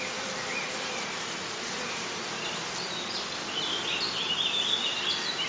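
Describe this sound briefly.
Steady hum of a honeybee colony, many bees in flight around a hive opened for inspection.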